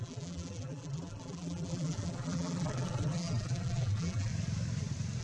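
Low rumble of a motor vehicle engine, growing louder about two seconds in and holding steady.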